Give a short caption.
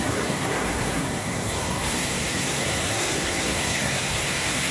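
Steel pipe mill running: a loud, steady mechanical din from the forming roll stands and their drives, with a faint high whine early on.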